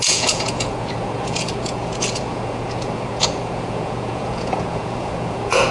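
Hand tools clinking and clanking against metal while a seized exhaust manifold stud is worked out of a Ford 351 Windsor cylinder head: a sharp metallic clank just after the start and another, ringing briefly, near the end, with lighter clicks and ticks between.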